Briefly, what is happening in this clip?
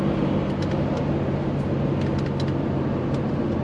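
DAF XF truck's diesel engine and road noise heard from inside the cab, a steady drone while driving on the motorway.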